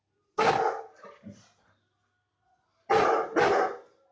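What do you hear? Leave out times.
Bullmastiff barking.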